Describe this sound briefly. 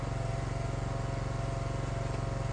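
Split-fire 2265 log splitter's small gas engine running steadily at a constant speed.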